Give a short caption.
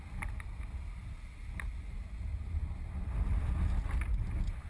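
Wind buffeting the microphone of a camera flying on a kite.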